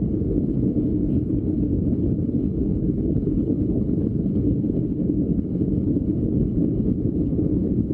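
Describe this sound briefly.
Steady low rumble inside the cabin of a Boeing 737 airliner climbing after take-off: engine and airflow noise, even and unchanging.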